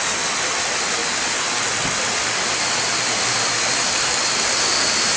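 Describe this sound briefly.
Small quadcopter drone flying overhead.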